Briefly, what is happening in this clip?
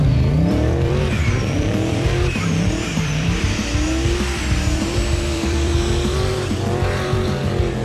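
Twin-turbo LS V8 being revved up and down over and over as the car is thrown around a dirt arena, with a high whine that rises and falls along with the revs.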